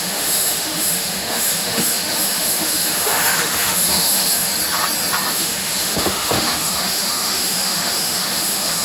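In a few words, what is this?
vacuum cleaner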